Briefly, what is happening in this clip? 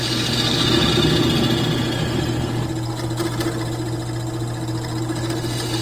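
Wood lathe running steadily while a gouge cuts into a spinning cherry-burl plate blank: several cutting passes, each a scraping hiss that slides down in pitch.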